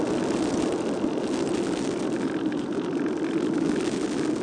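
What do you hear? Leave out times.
Steady rushing wind noise from air streaming past an RC plane's onboard microphone as it glides with the motor off, with scattered brief crackles.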